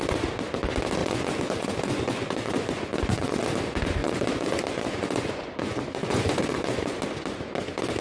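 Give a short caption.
Fireworks display.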